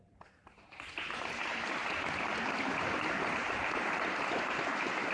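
A string orchestra's final chord stops, followed by about a second and a half of near silence. Then the audience starts applauding and keeps up steady clapping.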